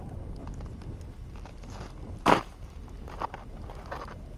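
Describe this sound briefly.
Wind buffeting the microphone on open ice: a steady low rumble. Scattered light knocks and clicks come through it.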